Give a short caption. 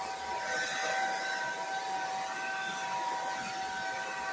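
Handheld hair dryer running steadily: a whine made of several held tones over the hiss of blowing air, with small rises and dips in level.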